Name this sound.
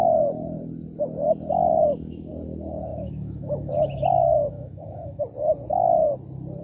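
dove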